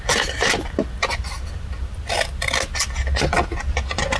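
Small paper snips cutting V-shaped notches from the edge of designer series paper: a series of quiet, crisp snips at irregular intervals.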